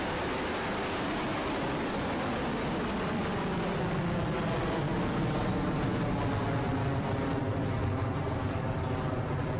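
Rocket Lab Electron first stage, its nine Rutherford engines at full thrust just after liftoff: a loud, steady rumble heaviest in the bass. The high end slowly fades as the rocket climbs away.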